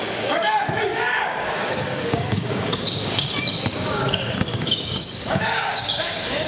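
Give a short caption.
Basketball bouncing on a hardwood gym floor during a game, with players' and spectators' voices carrying through the hall and short, sharp knocks scattered throughout.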